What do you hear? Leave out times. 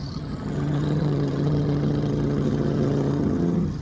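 Heavy truck's diesel engine pulling hard up through the gears.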